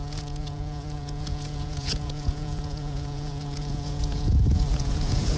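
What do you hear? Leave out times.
Bumblebee hovering close, its wings giving a steady low buzz of one held pitch.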